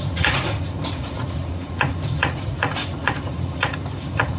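Kitchen knife slicing button mushrooms on a cutting board: short sharp taps of the blade striking the board, one about half a second in, then roughly two a second from about two seconds on.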